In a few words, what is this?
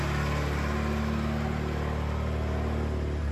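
vehicle engine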